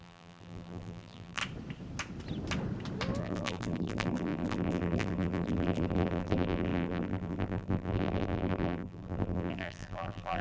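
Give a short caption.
Wind buffeting the microphone.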